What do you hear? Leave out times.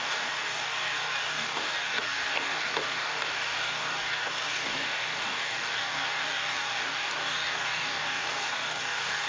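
Heavy haulage vehicle's diesel engine running steadily as the multi-axle low-loader creeps forward.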